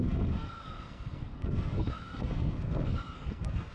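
Wind buffeting the microphone, a loud uneven low rumble that rises and falls, with a faint high tone coming and going behind it.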